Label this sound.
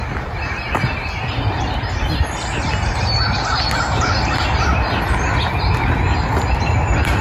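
bird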